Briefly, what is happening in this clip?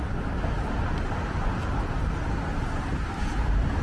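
City street traffic.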